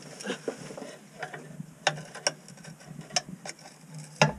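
Scattered, irregular metallic clicks and clanks as a pickup's transmission is worked and shifted to get it centered and free of the bell housing, with a louder knock near the end.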